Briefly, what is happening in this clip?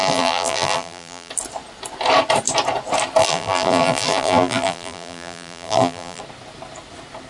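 Metal link watch bracelet being sized with a pin-removal tool: small metallic clicks and rattles of the links and tool in two bursts.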